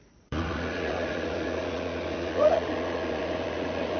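An engine idling steadily, cutting in abruptly about half a second in.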